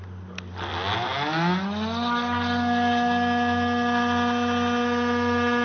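Milwaukee M18 cordless oscillating multi-tool with a cold knife blade starting up about a second in, its whine rising in pitch, then running at a steady high pitch as the blade cuts through the urethane bonding that holds a panoramic roof glass.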